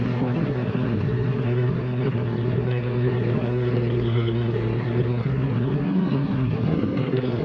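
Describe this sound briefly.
Motorcycle engine running while ridden at low speed, heard from on the bike.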